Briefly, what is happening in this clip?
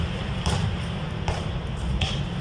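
Basketball being dribbled on a concrete court.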